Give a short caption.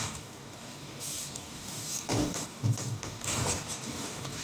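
Hands handling a cardboard parcel box and small objects on a desk: scattered taps, clicks and rustles.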